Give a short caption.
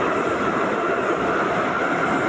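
A 'Nomernoy' (81-717/714-series) metro train accelerating hard.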